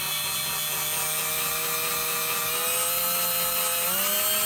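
Electric drill running steadily with a 3/16-inch bit, drilling out a rivet through its centre; its pitch steps up a little near the end.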